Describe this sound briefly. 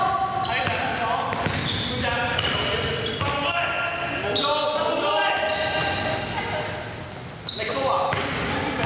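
Indoor basketball game: a basketball bouncing on a hardwood court, with players calling out to each other, echoing in a large sports hall.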